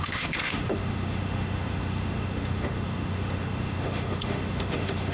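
A few quick ratchet clicks in the first second as the upper motor mount bolt is tightened, then a steady low hum.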